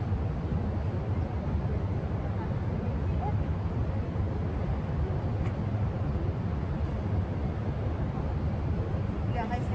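Steady low rumble of urban background noise with no distinct events.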